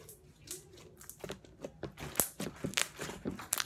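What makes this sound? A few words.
slime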